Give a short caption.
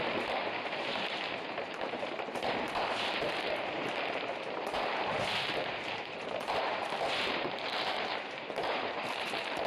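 New Year's Eve fireworks: rocket bursts and firecracker bangs going off without a break, many overlapping, with crackling between them.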